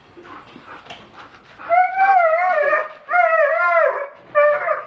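Alaskan malamute vocalizing: two long wavering calls starting about one and a half seconds in, then a shorter one near the end.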